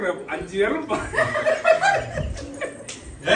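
People talking and chuckling together, with bits of laughter among the voices.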